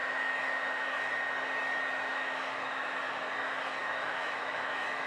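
Old Revlon hair dryer with a brushed motor running: a steady rush of air with a high whine that rises a little in pitch as it comes up to speed at the start, then holds steady.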